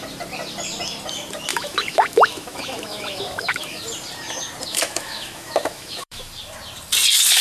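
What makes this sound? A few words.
frying fish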